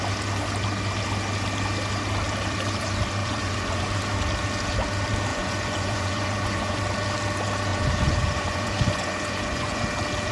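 Hydraulic lift for the decked roof over the koi pond filter house running as it raises the deck: a steady low hum with a few steady higher whine tones, over a wash of running water. The low hum drops away about eight seconds in, followed by a couple of low bumps.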